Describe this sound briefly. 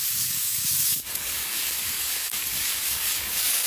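Diced meat sizzling in a hot pan over a wood fire.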